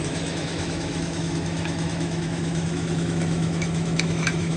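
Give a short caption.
Steady low hum throughout.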